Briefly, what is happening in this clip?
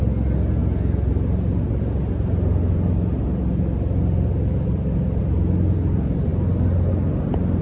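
Snack extruder production line machinery running: a steady low electric-motor hum and rumble that swells and eases.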